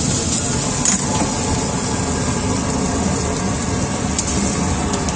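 Steady background noise of a street-food griddle stall: a continuous low rumble with a constant high hiss, broken by two short clicks about a second in and near the end.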